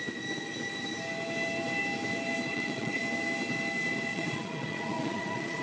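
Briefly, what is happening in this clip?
Passenger train rolling along the track, heard from a coach window, with its steady running rumble.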